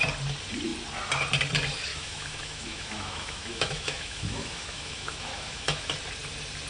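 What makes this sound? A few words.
deep frying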